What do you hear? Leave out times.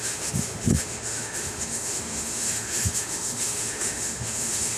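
A hand rubbing coconut oil around the inside of an unglazed clay cooking pot: a soft, steady rubbing hiss, with a few low knocks against the pot.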